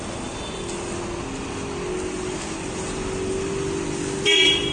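NueGo electric sleeper bus moving slowly past, a steady hum with road noise that rises slightly in pitch. A short, loud vehicle horn honk sounds about four and a half seconds in.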